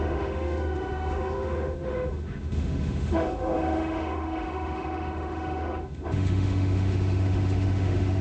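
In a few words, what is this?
train horn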